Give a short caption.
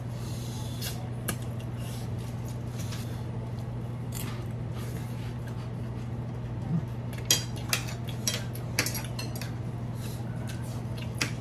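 Spoons and forks clinking and scraping against ceramic plates and bowls during a meal.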